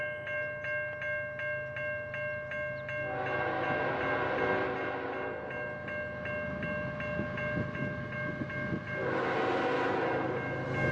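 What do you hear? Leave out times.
The lead locomotive, a GE ES44AC, sounds its horn as the train approaches at track speed.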